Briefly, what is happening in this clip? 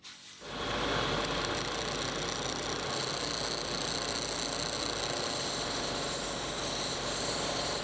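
Workshop tools at work while a jig is being made.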